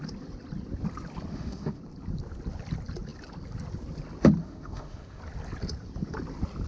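Kayak paddle strokes dipping in and out of the water, with wind rumbling on the camera microphone. A sharp knock a little past halfway, and a smaller one near the end.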